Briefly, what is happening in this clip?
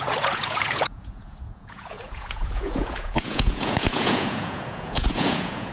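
Volley of five shotgun shots at passing ducks: two quick pairs.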